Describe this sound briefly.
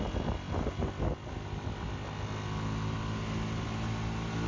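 Motorcycle engine running at road speed while riding, with steady wind and tyre noise.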